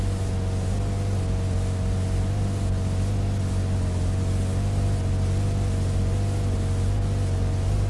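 Steady hiss and low hum from playback of a blank stretch of old videotape, with two faint steady whines in the middle range; it cuts in abruptly out of dead silence at the very start.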